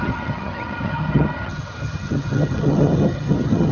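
Horn of an approaching Metrolink commuter train sounding one long, steady chord, over irregular low rumbles that are loudest about three seconds in.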